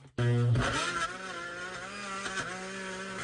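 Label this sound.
blender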